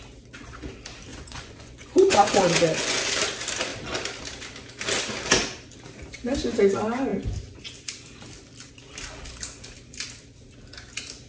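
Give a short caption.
Crinkling of a plastic potato-chip bag and crunching of chips being eaten, in short scattered crackles.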